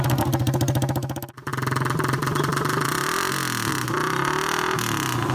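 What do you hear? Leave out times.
Suzuki Raider R150 Fi single-cylinder engine through an open Vmax elbow exhaust pipe, running loud at a steady speed.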